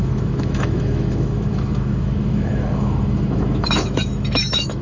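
Tow truck engine idling steadily, with a few sharp metallic clinks of the winch hook and chain being unhooked from under the vehicle about four seconds in.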